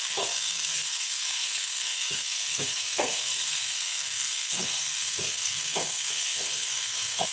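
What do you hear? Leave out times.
A steady hiss, with soft scattered clicks and knocks of a knife cutting melon into slices over a salad bowl.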